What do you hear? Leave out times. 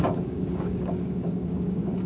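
Emosson mini-funicular car running along its track.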